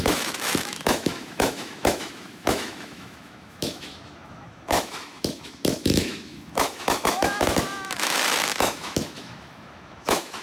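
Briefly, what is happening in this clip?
Aerial fireworks going off: a rapid, irregular string of sharp bangs from the bursting shells.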